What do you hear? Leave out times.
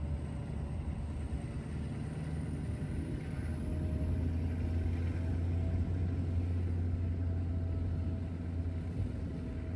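A diesel-hauled passenger train running, heard from an open carriage doorway.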